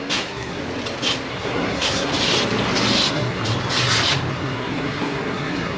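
2008 Vectrix VX-1 electric scooter rolling slowly in at walking pace, its electric drive giving only a low hum, with several short hissing sounds along the way.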